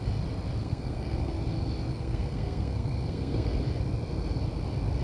Soundscapes > Nature
A blend between nature and artificial industry. I used the sounds from my fish tank filter and a pond outside near the road. I included fade in and fade out effects to make the looping ease in. I also made the hum of the fish tank filter cater towards the left headphone channel. I wanted the sound to come off as uncanny and anxious. I am a beginner so it is probably not perfect but I hope you enjoy it anyways :)